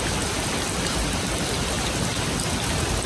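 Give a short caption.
Steady rain falling on a pond and leafy trees, with occasional sharper drips standing out.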